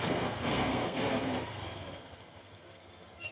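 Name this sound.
scooter engine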